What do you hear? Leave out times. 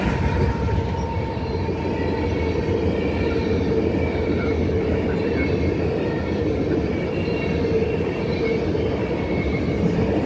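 A freight train of loaded ethanol tank cars rolling steadily past at a grade crossing: a continuous rumble and clatter of steel wheels on the rails.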